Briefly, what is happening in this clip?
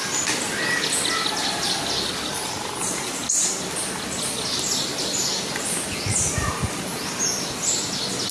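Outdoor forest ambience with birds chirping.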